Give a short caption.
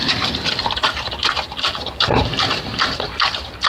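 A pig eating wet slop from a feed pan, chewing and smacking.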